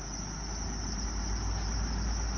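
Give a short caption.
Heavy flatbed truck driving slowly past on a dirt road.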